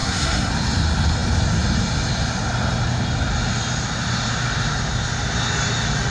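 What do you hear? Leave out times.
Airbus A330-300's Rolls-Royce Trent 700 turbofans running at taxi power.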